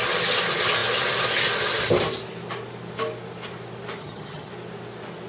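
Kitchen tap running water, turned off about two seconds in with a short knock, followed by a few faint clicks of handling.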